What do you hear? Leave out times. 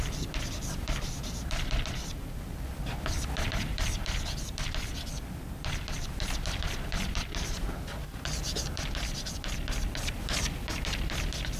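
Chalk writing on a blackboard: bursts of sharp taps and scratching strokes, with short pauses between the bursts.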